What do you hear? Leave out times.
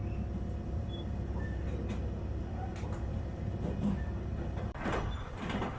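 Running noise of a commuter train heard from inside the car.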